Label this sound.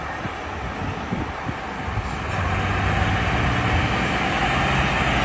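fire engine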